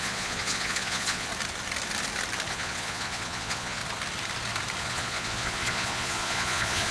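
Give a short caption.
Raccoon in a storm sewer calling.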